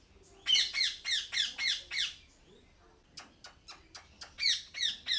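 Alexandrine parakeet squawking loudly: a quick run of about six calls, each dropping in pitch, about half a second in, then a few short sharp chips, then another run of squawks near the end.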